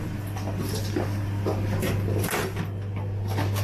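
A few separate light knocks and clinks as ice is fetched for a glass, over a steady low hum.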